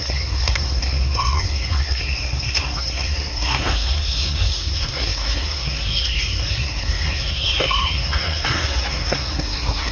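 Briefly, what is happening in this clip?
Steady high-pitched insect drone.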